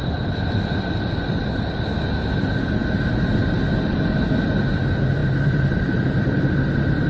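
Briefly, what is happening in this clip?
Space-sound sonification presented as the sound of Neptune, electromagnetic signals converted into audio: a steady, low, noisy drone with two thin high tones held throughout.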